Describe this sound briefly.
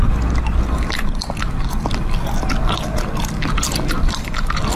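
A person biting into and chewing a large moulded red jelly, with dense, irregular small crackles and clicks.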